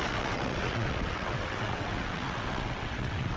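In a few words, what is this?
ocean waves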